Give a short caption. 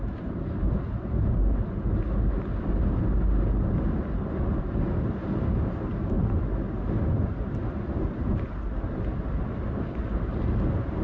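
Steady rumble of a car driving at road speed, heard from inside the cabin: tyre and engine noise.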